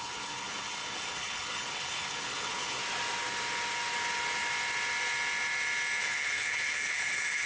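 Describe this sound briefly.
Radial arm saw running with a steady high whine.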